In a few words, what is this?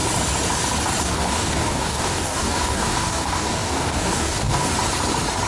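spray gun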